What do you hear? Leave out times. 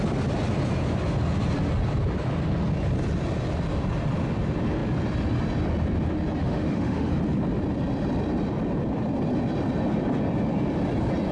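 Freight cars of a CSX mixed freight train rolling past, a loud steady rumble of steel wheels on rail.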